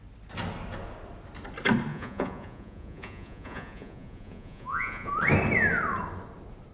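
A person gives a two-part wolf whistle about four and a half seconds in: a rising note, then a higher note that rises and falls away. It is preceded by a few short knocks and rustles.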